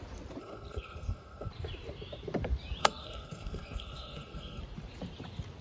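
Irregular knocks, thumps and scraping from hand work with wood or earth, with one sharp click about two and a half seconds in. Birds chirp faintly in the background.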